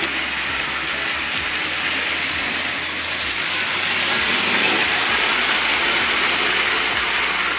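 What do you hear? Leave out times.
Märklin HO model trains running on metal track.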